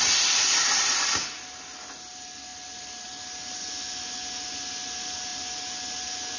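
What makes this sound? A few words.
plasma cutter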